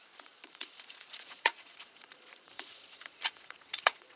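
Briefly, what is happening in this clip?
Cut maize stalks and their dry leaves rustling, crackling and snapping as they are gathered and piled, with sharp snaps at irregular intervals.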